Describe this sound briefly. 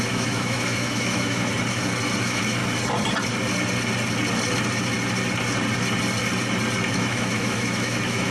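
Bench drill press running with a steady motor hum while a 3/8-inch bit cuts into a metal bracket bar.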